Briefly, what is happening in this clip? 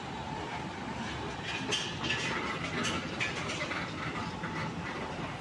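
Heavy trucks passing close by on a rough road: diesel engine noise with repeated clanking and rattling from the flatbed trailers.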